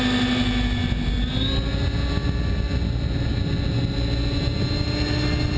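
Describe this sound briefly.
Onboard sound of a Compass 7HV electric RC helicopter in flight: a steady high drivetrain whine over the rush of the rotor blades and wind.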